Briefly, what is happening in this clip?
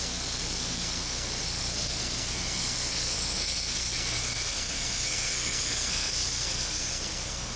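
Airbus A400M Atlas TP400 turboprop engines running on the ground: first a loud, steady, high-pitched turbine whine.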